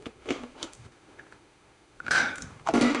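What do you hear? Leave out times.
Close-miked biting and crunching of hard, dry grey lumps of Nakumatt eating chalk: many sharp crunches in quick clusters.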